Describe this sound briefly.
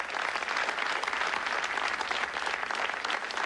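Audience applauding steadily: many people clapping their hands at once.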